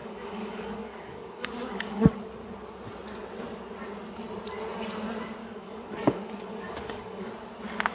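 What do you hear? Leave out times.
Western honeybees buzzing steadily around an opened wooden hive box, a low, even hum, with a few sharp knocks as the hive is handled.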